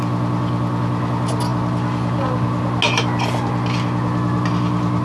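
Spoons and forks clinking and scraping on plates during a meal, with one sharp clink about three seconds in, over a steady low hum.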